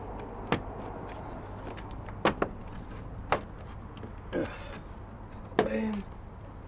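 Plastic clips of a VW Golf Mk6 front grille snapping into their mounts as the grille is pushed into the bumper by hand: four sharp clicks spread over several seconds.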